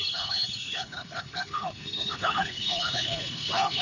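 A man speaking loudly and forcefully, with steady low background noise underneath.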